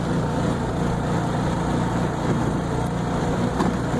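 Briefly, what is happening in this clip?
Golf cart driving along a bumpy dirt field track, its motor running with a steady low hum.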